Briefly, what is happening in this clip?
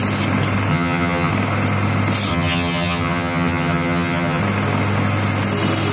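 Electric wood lathe running with a steady hum while its wooden workpiece spins.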